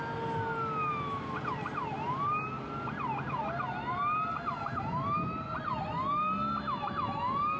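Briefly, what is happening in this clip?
Fire apparatus sirens on an emergency response, several tones at once.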